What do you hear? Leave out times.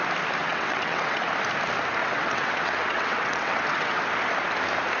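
Large hall audience applauding steadily and without a break.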